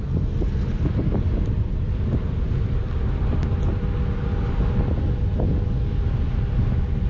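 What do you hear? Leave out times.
Wind rumbling on the microphone over a steady low hum, with a few light knocks.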